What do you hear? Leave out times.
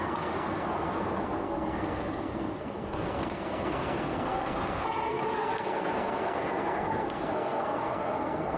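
Badminton rackets striking a shuttlecock.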